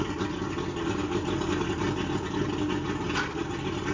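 1998 Mercury 150 two-stroke V6 outboard running steadily on a garden-hose water supply, with its new water-pump impeller in place. Cooling and exhaust water sprays and splashes out of the propeller hub. A single sharp click comes about three seconds in.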